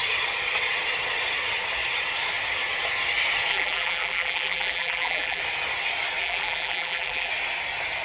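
Battle of Britain Class steam locomotive hauling a passenger train past at a distance: a steady hiss and rumble of the running train.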